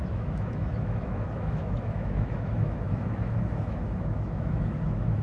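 Harbour tug's diesel engines running with a steady low rumble.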